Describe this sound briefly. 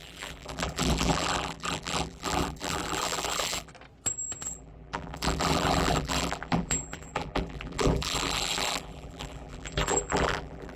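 Hand tools at work on the quad's plastic footwell skid plate.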